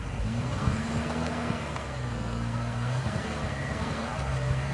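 Subaru Forester's engine running while the car sits in deep snow, its note steady with small rises and dips, and a whine above it that wavers up and down.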